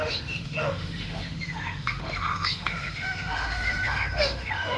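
Two-month-old Ayam Cemani chickens calling, with many short, high chirping peeps and clucks and one longer held note a little past the middle.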